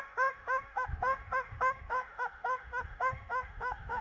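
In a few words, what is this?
fowl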